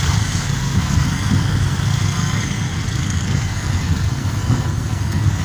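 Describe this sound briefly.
Car driving slowly on a rough dirt road, heard from inside the cabin: a steady low engine and road rumble, with surrounding traffic coming in through the open window.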